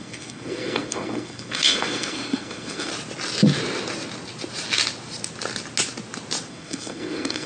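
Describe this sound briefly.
A sheet of paper being folded and creased by hand: soft, scattered rustling and crinkling, with a few sharper crackles.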